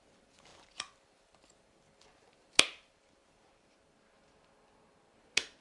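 Hand pruners snipping through a woody foliage stem: three sharp snips, a light one about half a second in, the loudest about two and a half seconds in, and another near the end.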